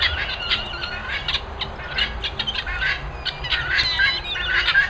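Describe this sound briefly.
A flock of helmeted guineafowl calling: many short, overlapping squawking and chattering calls in quick succession, over a steady low rumble.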